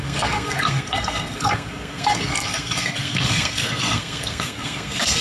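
A dog eating dry kibble from a plastic bowl: faint, irregular crunches and clicks as it picks up and chews the pieces.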